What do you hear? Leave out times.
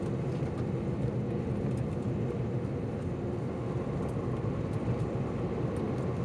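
Steady low drone of a truck's engine and tyres on the highway, heard from inside the cab while driving uphill.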